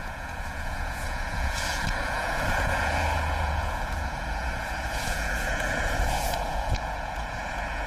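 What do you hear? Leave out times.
Outdoor street ambience: a steady hum of road traffic with a low rumble, broken by a few sharp knocks.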